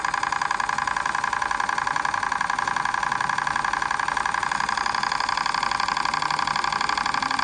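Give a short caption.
Small model hot air engine running steadily, its mechanism giving a rapid, even ticking.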